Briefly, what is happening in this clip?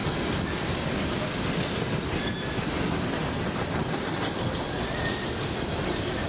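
Freight train of coal hopper cars rolling past: a steady rumble and clickety-clack of steel wheels over the rail joints, with faint high wheel squeal.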